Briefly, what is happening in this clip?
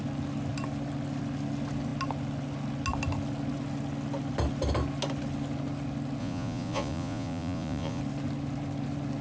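A covered pot of pork and vegetable stew simmering with a steady sizzle over a low hum.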